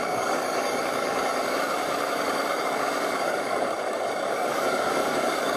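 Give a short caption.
RC scale 6x6 truck on a King Kong RC CA30 chassis, built as a Kraz 255, running steadily as it crawls through loose sand.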